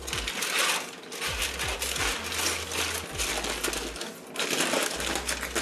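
Aluminum foil crinkling and rustling as it is peeled off a baking pan and bunched up by hand, with a brief lull about four seconds in.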